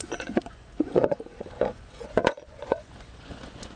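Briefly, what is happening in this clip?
Earthenware (clay) pot lid being handled, giving a run of knocks and clinks.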